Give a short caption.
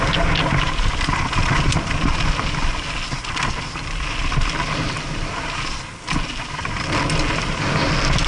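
Mountain bike riding a dirt trail: a steady rush of tyre and wind noise that swells and fades, broken by frequent sharp clicks and rattles from the bike over bumps.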